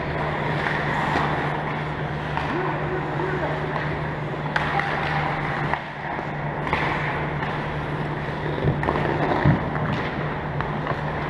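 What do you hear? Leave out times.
Ice hockey play in a rink: skates scraping the ice and scattered sharp clacks of sticks and puck, with indistinct voices over a steady low hum.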